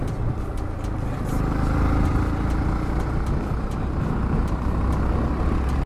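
Yamaha MT-15's 155 cc single-cylinder engine running in fifth gear, with heavy wind rush from riding at speed. The sound drops out for a moment about five and a half seconds in.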